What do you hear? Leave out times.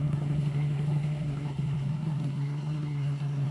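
Yamaha XS650 air-cooled parallel-twin motorcycle engine running steadily at idle after a rebuild.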